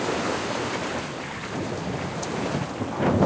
Sailing Ambience - Low Wind
Soundscape recording during a sailing trip. In this example, the wind was low so the sail was rarely full and instead flops lazily from side to side. This was the focus of this recording but of course a range of other sounds - waves, creaks, clanks - are heard also.
This was recorded using a Rode NT4 (in a Rycote WS4 blimp) into a Sony PCMD50 in 2007. I was lying on my back with my head against the mainmast and the microphone pointing up in the direction of the mainmast to try and capture the left-right movement of the sail's boom in the stereo image.
The boat's name is Rún na Mara which translates from Irish to 'Secret of the Sea'. The recording was made somewhere along the west coast of Scotland.
boat, rigging, sea